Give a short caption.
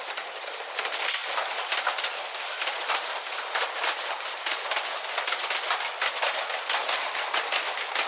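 Autorack freight cars rolling past with clattering wheels.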